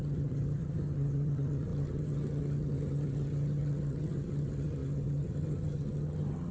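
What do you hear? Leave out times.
Yamaha MT-07's 689 cc parallel-twin engine running under way. Its note holds steady.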